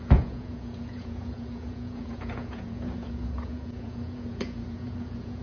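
Kitchen handling sounds: a sharp knock near the start, then a few light clicks and taps, over a steady low hum.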